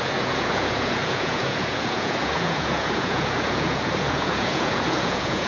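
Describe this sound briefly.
Steady, even outdoor rushing ambience with no distinct events.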